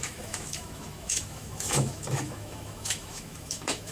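Eating sounds: scattered short, wet clicks and smacks from chewing and from hands mixing rice and curry on metal plates, the sharpest about a second in, at two seconds and near the end.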